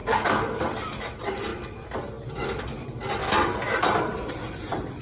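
Metal wire fan grille on top of an outdoor AC condenser unit knocking and rattling as it is handled and seated, with a few scattered clanks and one sharp knock about three seconds in. The condenser fan is not running.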